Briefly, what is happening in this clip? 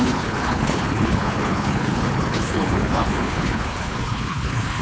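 Busy city street ambience.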